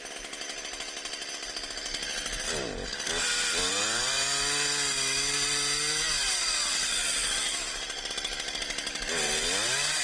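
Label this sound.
chainsaw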